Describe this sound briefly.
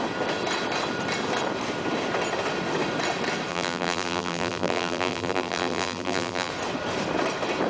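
A freight train's covered hopper cars rolling steadily past a grade crossing, with a continuous rumble and a rapid clatter of wheels over the rail joints and crossing.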